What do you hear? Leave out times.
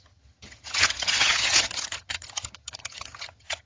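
Clear plastic bags of carded earrings crinkling and rustling as they are handled.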